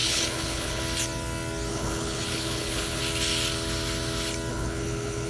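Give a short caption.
Luminess Air airbrush makeup system: its small compressor running with a steady hum.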